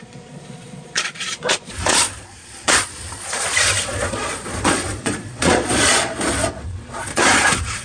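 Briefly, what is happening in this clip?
Hand tin snips cutting galvanized sheet metal: a string of sharp, irregular snips with the rattle of the loose sheet.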